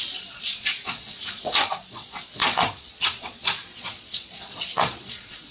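Wooden spatula scraping and knocking against a frying pan while a thick onion-tomato masala is stirred, in irregular strokes about once a second, some sharper than others.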